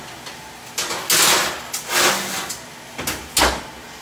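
Oven door and rack being handled as a cookie sheet goes into the oven: a clunk, a scraping slide a little over a second in, a shorter scrape, then two knocks near the end, the last one a heavier thud as the door shuts.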